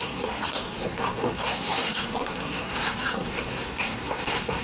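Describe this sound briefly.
Close-up wet chewing and lip smacking of a juicy meatball stuffed with minced meat.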